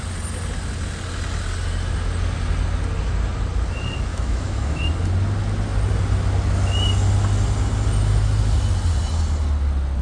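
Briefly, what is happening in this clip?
Road traffic.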